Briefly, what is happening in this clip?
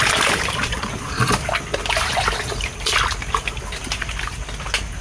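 Wading steps through shallow swamp water: irregular splashes and sloshes.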